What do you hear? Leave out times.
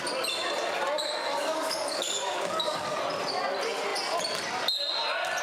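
Live basketball game in a large sports hall: voices call and shout in the hall's echo while the ball bounces and shoes squeak in short high chirps on the court.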